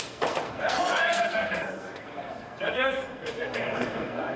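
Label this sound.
sword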